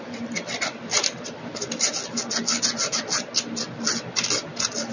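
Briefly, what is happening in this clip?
Sandpaper rubbed by hand, back and forth, over the metal spade terminals of a voltage regulator rectifier to clean them.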